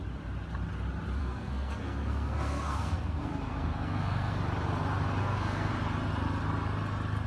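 A motor vehicle's engine running, a steady low drone that grows louder about halfway through.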